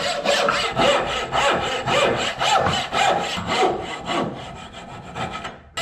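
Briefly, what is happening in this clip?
Bow saw cutting the curved outline of a cherry handle, in fast, even strokes.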